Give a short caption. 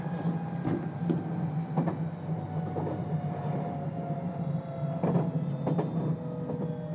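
Onboard running sound of a JR West 521 series EMU with a Toshiba IGBT-VVVF inverter: the traction motor whine falls slowly in pitch as the train slows on the approach to a station, over a steady rumble. Occasional rail-joint knocks.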